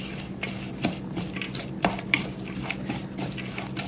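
Mixing a wet batter of shredded carrot, carrot leaves and flour in a glass bowl, with wooden chopsticks and then by hand: irregular light clicks and taps against the glass, about two or three a second.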